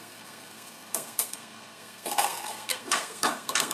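Marbles clicking and clattering against each other and a wooden rail. Two single clicks come first, then a quick run of sharp knocks over the last second and a half.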